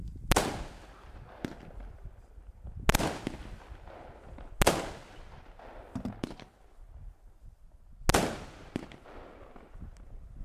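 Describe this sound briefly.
Small consumer fireworks cake firing its shots into the night sky.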